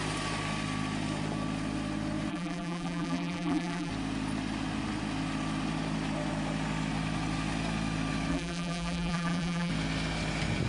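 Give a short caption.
New Holland TC30 compact tractor's Shibaura three-cylinder diesel engine running steadily as the tractor is driven.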